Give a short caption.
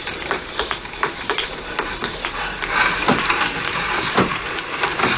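Wood auger bit boring through plywood: a steady crackle of clicks as the bit's cutting edges shave the wood into curled chips.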